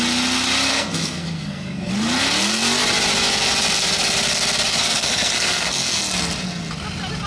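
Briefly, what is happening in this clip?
Mega mud truck's engine revved hard over and over as its big tires spin through deep mud, the pitch rising and dropping back about half a dozen times.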